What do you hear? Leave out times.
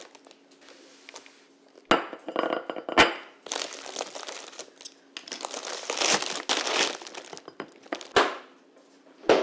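Plastic bread bag crinkling as it is opened and a slice is taken out, with several sharp clinks and knocks of a ceramic plate and handling on the kitchen countertop.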